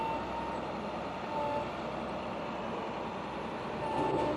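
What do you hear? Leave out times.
A work truck's engine running steadily.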